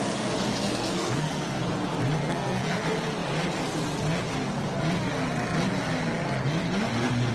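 A pack of Chevrolet Opala race cars accelerating together. Several engines' revs overlap, each rising and then breaking off as it shifts gear, over a steady din.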